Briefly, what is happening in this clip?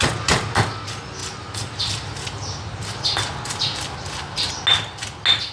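Stone pestle pounding chili paste in a stone mortar.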